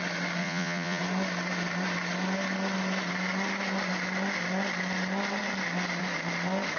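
Small electric blender running steadily, grinding chilies, shallots, garlic and coriander seed in vegetable oil into a spice paste in its glass jar. The motor hum wavers slightly in pitch as the load shifts.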